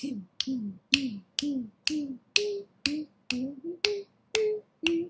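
Finger snaps keeping a steady beat, about two a second, each snap paired with a short low note that steps up and down in pitch like a walking bass line.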